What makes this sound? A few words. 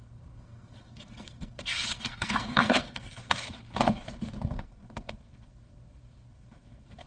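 page turning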